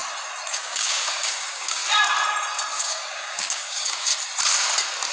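Badminton rally: sharp racket hits on the shuttlecock, several in a row at uneven intervals of about a second, over a steady arena crowd noise.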